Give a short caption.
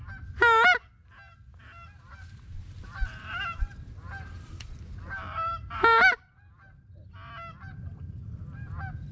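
Goose honks.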